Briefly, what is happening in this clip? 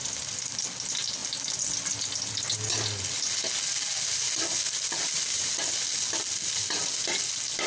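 Chopped onion and garlic sizzling steadily in hot oil in a metal wok, with scattered clicks and scrapes of a spatula stirring against the pan.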